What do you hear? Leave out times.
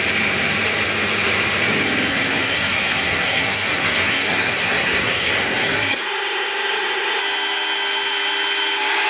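Metal lathe running, its spindle turning a rusty steel bar with a steady hum.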